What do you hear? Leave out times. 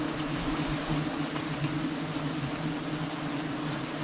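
A swarm of giant honeybees buzzing around a nest being harvested, a steady dense hum.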